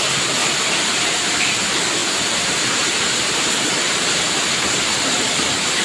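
Steady, even hiss of background noise at a constant level, with no distinct sounds standing out from it.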